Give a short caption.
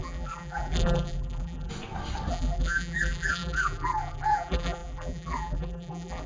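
Three-week-old Cavalier King Charles Spaniel puppies playing and giving many short, high squeaky whimpers that fall in pitch, in quick runs.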